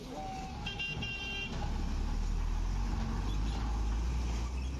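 A vehicle horn toots briefly about a second in. Then a heavy truck's diesel engine rumbles deep and loud as the truck drives slowly past close by.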